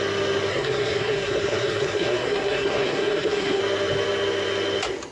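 Mini mill's spindle motor running steadily while a small 2.6 mm drill bit feeds slowly into a metal slide bar. About four and a half seconds in there is a click and the motor sound cuts off.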